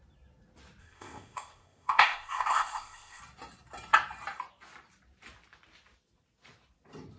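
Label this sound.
scaffolding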